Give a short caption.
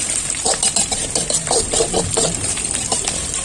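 Sliced shallots and garlic sizzling in hot oil in a metal wok, with a metal slotted spatula scraping and clicking against the pan as they are stirred.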